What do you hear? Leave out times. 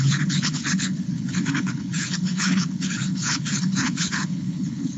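Quick, short shading strokes of a pencil scratching on paper, coming in bursts with brief pauses, as the spirals of a Zentangle are shaded.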